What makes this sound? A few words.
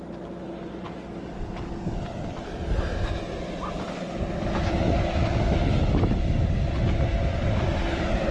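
wind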